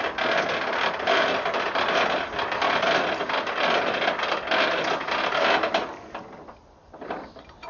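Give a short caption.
Semi-trailer landing gear being hand-cranked down in high gear.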